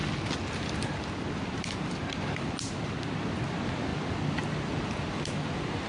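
Dry twigs snapping and crackling at a small kindling fire as it catches: a handful of sharp, irregular cracks, the loudest about one and a half and two and a half seconds in, with another near the end.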